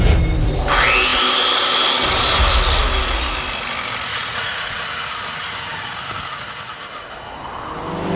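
Cinematic sound-design effects: a deep bass hit and a loud hissing whoosh that surges about half a second in, then fades slowly over several seconds. Near the end an engine-like note builds up again, rising in pitch.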